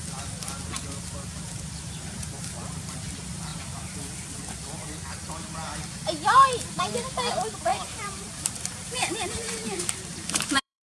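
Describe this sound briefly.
Goats bleating in wavering calls, mixed with a woman's voice, over a steady low hum.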